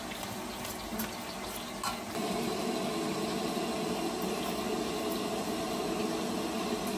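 Spatula stirring shredded fried tongkol (mackerel tuna) and spice paste in a frying pan, which sizzles steadily, with light scrapes and clicks against the pan. About two seconds in, the sizzle grows denser and louder.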